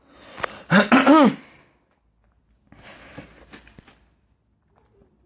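A man's short, voiced throat-clearing sound about half a second in. Faint rustling with a few clicks follows a couple of seconds later.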